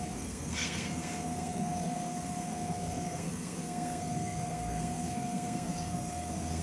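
Steady hiss and a thin, steady tone from the woofer wired to the stereo amplifier under test, the tone dropping out briefly twice. A short rustle about a second in.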